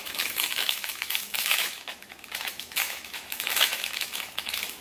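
Crinkling of a plastic snack wrapper being worked and pulled open by hand, in short irregular spells.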